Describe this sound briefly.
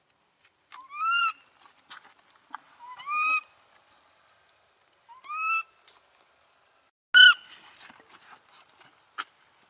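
Infant long-tailed macaque crying.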